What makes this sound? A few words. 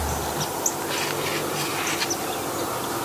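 birds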